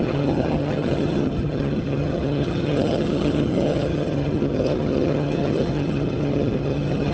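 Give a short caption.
Dirt bike engine running under throttle while riding, mixed with heavy wind rush on the microphone.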